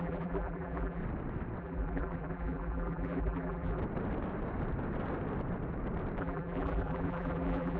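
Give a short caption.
Loud, steady wind rush buffeting the microphone of a head-worn camera on a road cyclist descending at speed.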